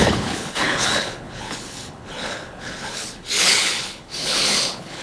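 A man breathing hard after a fistfight: a run of heavy, noisy breaths, the two longest near the end.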